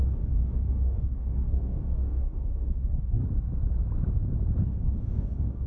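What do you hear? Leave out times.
Wind buffeting the microphone on the open deck of a fishing boat at sea, a steady low rumble.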